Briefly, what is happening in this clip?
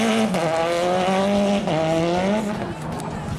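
Race car engines revving hard on an off-road track: a kart cross buggy and a Toyota Corolla rally car. The pitch climbs and drops repeatedly through gear changes and lifts, and the tyres squeal as the cars slide on the dirt.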